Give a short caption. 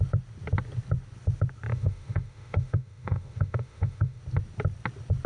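Pedal-driven kayak moving through calm water.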